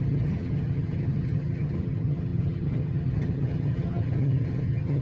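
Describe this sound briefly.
Diesel-hauled passenger train passing close by.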